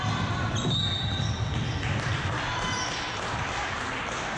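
Indoor basketball game: a ball bouncing on the court and players' footfalls, with spectators' chatter in an echoing gym.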